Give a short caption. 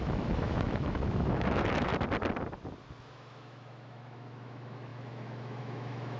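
Portacool portable evaporative cooler's fan running.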